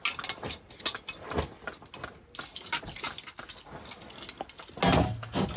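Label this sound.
clattering objects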